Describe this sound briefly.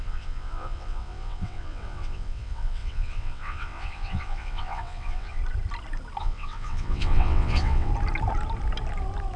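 Muffled underwater sound of a freediver pulling up a line toward the surface: a low rumble of water moving over the camera housing, with faint wavering tones and small bubbly clicks.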